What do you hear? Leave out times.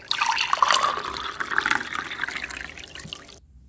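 Plastic toy kitchen pieces being handled: scattered clicks and knocks of toy vegetables, pot and bowl.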